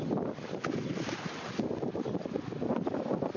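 Wind buffeting the microphone, with plastic bags rustling and crinkling as they are handled.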